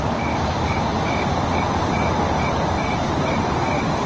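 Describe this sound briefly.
Steady distant rumble of a receding VIA Rail passenger train.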